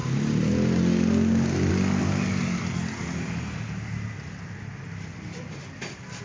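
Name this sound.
motor vehicle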